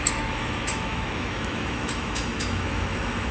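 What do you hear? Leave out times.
Railway station ambience beside standing electric trains: a steady low hum with many short, sharp metallic ticks scattered at irregular intervals.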